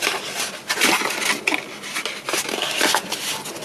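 Scored card being folded and rubbed down along its score lines: soft rustling and scraping of paper, with brief sharper crackles of the card about one second and three seconds in.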